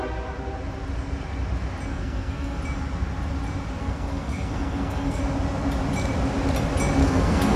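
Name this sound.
freight train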